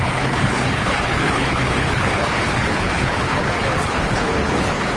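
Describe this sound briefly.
Steady road traffic noise.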